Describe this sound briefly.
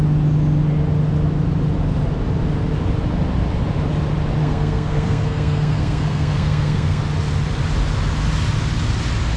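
Steady city street noise: a constant low hum of road traffic with an even hiss over it.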